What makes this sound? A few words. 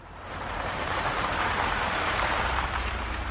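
car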